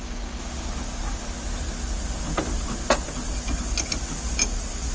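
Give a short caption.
Small metallic clicks and taps of a wrench on the brass fittings of an oil pressure gauge line as they are tightened, over a steady low hum.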